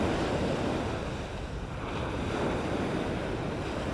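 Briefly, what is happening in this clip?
Waves breaking on the shore with wind buffeting the microphone: a steady rush of surf and wind.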